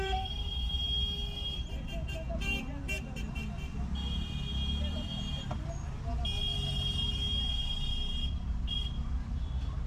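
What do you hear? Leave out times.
Vehicle horns honking repeatedly in slow street traffic.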